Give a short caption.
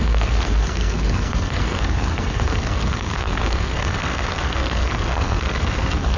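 Steady rain falling on an umbrella held overhead, an even patter of drops.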